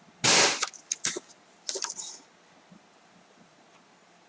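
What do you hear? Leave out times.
Paper flash cards being handled and swapped.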